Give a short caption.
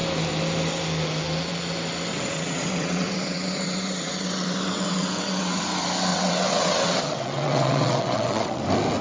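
Diesel farm tractor engine running at high revs under heavy load while pulling a weight-transfer sled, its pitch climbing.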